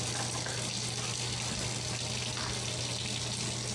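A steady hiss with a low hum under it, and a few faint rustles as a cat paws at a roll of paper towel.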